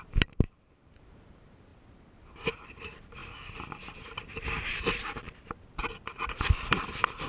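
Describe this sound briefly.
Handling noise on an action camera: scraping, rubbing and sharp clicks as the camera is gripped, turned and positioned.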